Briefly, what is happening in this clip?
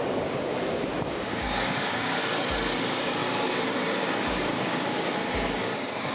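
Blizzard wind blowing hard.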